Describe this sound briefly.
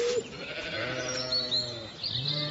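A flock of Zwartbles ewes and lambs bleating.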